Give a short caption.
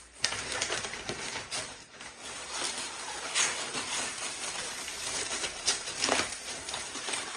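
Brown honeycomb kraft paper packing wrap crinkling and rustling as it is pulled out of a cardboard box and unwrapped by hand, with irregular crackles throughout.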